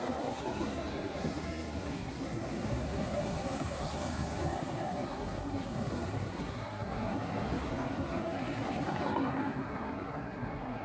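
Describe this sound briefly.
Electric trams running along street track: steel wheels rumbling on the rails and the traction motors whining, their pitch gliding up and down as the trams speed up and slow down. Both a modern low-floor articulated tram and an older Tatra KT4 tram are passing.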